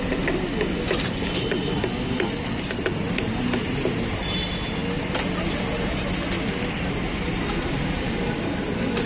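Birds calling: small high chirps repeat every half second or so over a steady background hum, with a few sharp clicks.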